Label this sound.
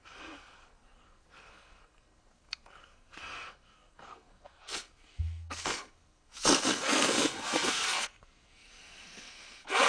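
noodle slurping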